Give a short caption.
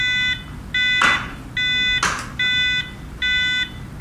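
Power wheelchair joystick controller beeping.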